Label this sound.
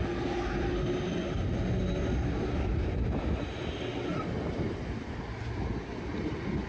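electric train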